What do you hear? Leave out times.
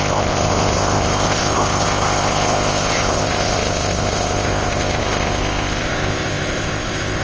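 Predator pressure washer's small single-cylinder Honda-clone engine running steadily on its newly fitted replacement carburetor.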